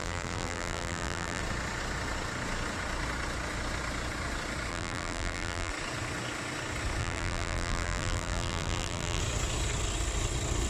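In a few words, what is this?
truck engine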